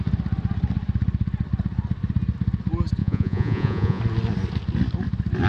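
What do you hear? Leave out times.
Steady low rumble of dirt bike engines running.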